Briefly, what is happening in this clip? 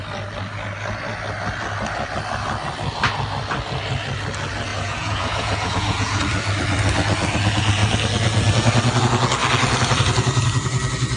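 Kato Hankyu 6300 N-scale model train motor car running noisily around a layout, a continuous mechanical running noise over a steady low hum.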